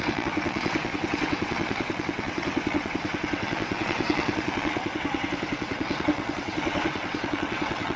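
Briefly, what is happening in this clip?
Stationary engine of a trailer-mounted circular sawmill running steadily, driving the circular saw blade as it rips a coconut palm trunk into beams.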